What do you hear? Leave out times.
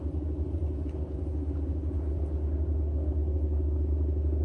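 A steady, loud low rumble.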